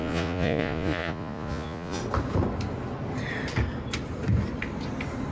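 Clicks and knocks of 12-volt batteries and their wire connectors being handled in a sheet-metal UPS battery tray, with the loudest thump about half a second in and a scatter of lighter knocks after.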